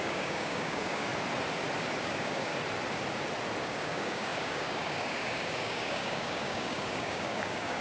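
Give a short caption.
Låtefossen twin waterfall.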